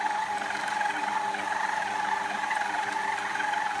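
Stand mixer motor running with a steady whine while kneading a stiff colomba dough at raised speed.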